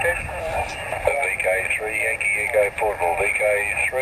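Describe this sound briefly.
Single-sideband voice signals on the 14 MHz (20 m) band, heard through the small speaker of a Yaesu FT-817 QRP transceiver. The voices sound thin and band-limited, and they slide in pitch as the dial is tuned across the band.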